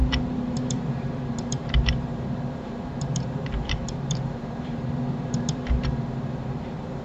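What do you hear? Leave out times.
Computer mouse and keyboard clicks, many short scattered clicks, some in quick pairs, over a low steady hum.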